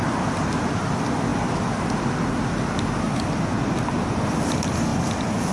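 Steady low outdoor background rumble, with faint light clicks scattered through the last second or so.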